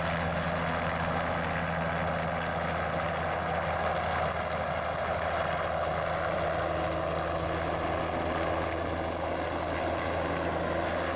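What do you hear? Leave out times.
Crop-spraying helicopter, a two-blade Bell 206-type, flying low and close: loud, steady rotor and engine noise throughout.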